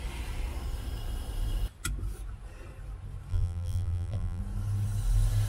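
Cola poured from aluminium cans into plastic cups, fizzing faintly over a low steady rumble, with one sharp click about one and a half seconds in.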